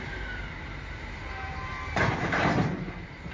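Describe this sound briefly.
Reach stacker's diesel engine running steadily with a faint hydraulic whine as it handles a steel shipping container over a rail flatcar.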